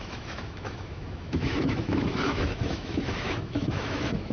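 Cardboard shoe box being handled and turned over by hand: a run of light scrapes, rubs and taps starting about one and a half seconds in.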